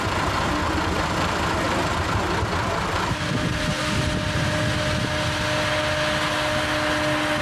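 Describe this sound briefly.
Schlüter tractor diesel engines running steadily.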